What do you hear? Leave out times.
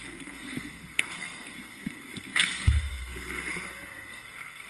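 Ice hockey play heard from inside the goal: skate blades scraping and carving on the ice, with several sharp clacks of sticks and puck.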